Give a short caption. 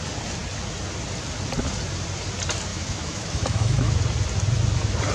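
Steady outdoor hiss with a few faint clicks.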